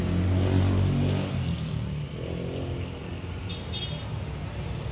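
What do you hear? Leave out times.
Road traffic: a steady low engine rumble.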